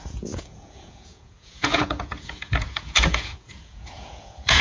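Bolt of a Savage Rascal single-shot .22 LR rifle worked by hand: a series of small metal clicks and clacks as the bolt pushes the cartridge off the loading follower into the chamber and locks, with a sharper clack near the end.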